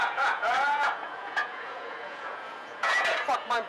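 Indistinct voices talking in a kitchen, with a short sharp clink about one and a half seconds in, likely metal pans, and a quieter steady background between the bursts of talk.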